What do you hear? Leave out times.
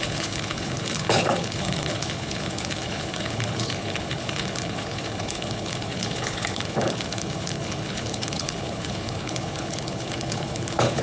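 Rice, fava beans and dill sizzling steadily in a hot pot, with three sharp knocks of a utensil against the pot.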